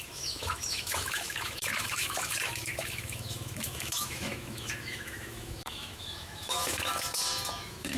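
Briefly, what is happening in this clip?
Hands washing raw chicken breasts in a stainless steel bowl of water: splashing and sloshing with many small clicks.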